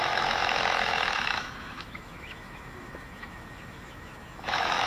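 Handheld power driver running screws into a wooden coop frame, in two bursts of about a second and a half each: one at the start and one near the end.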